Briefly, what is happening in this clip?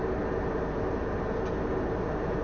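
Steady, unbroken drone of a vehicle's engine and air conditioning running, with faint indistinct voices under it.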